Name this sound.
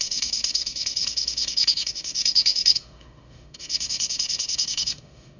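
marker pen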